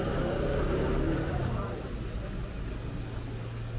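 Night-time street ambience: a low rumble with faint background voices, giving way about halfway through to a steady low hum as the street noise drops away.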